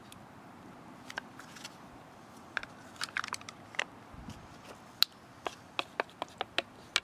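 Dry, papery crackles and sharp clicks of garlic skin being peeled off a clove by hand: a cluster of crackles near the middle, then a run of single sharp clicks.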